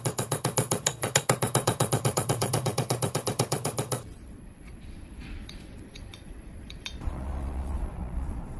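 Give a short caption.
Hammer striking a pin punch to drive a roll pin into a jackhammer's cast handle: a few hard metallic strikes.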